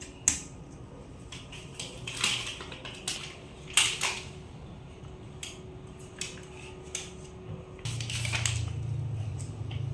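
Light clicks, taps and short rustles as sticker sheets and stickers are handled and pressed onto cabinet doors. A low steady hum comes in about seven and a half seconds in.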